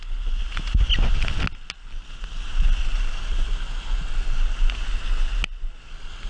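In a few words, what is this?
river water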